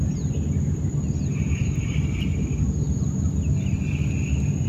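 Riverside jungle ambience under a low, steady rumble: a constant high insect drone, two buzzing insect calls each lasting about a second, and a few short falling chirps.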